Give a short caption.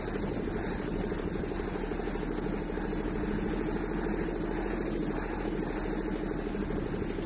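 Vehicle engine running with steady road noise, heard from inside the cab while driving slowly on a rough dirt track.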